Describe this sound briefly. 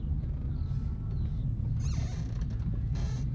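Motorboat engine running with a steady low rumble, a few brief clicks and knocks over it.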